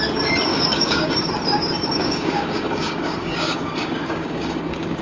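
School bus sheet-metal body screeching and crunching as an excavator's shears grip and drag it. A high squeal fades over the first couple of seconds, then a sharp crunch comes about three and a half seconds in.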